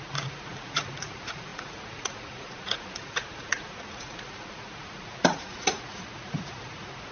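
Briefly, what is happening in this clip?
Small scissors snipping open a latex balloon packed with water beads.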